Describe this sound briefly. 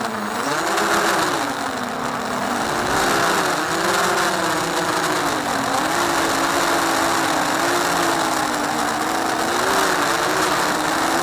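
Electric motors and propellers of a small camera-carrying RC aircraft in flight, heard from its onboard camera: a steady buzzing whine whose pitch rises and falls continually with the throttle, over a rushing noise.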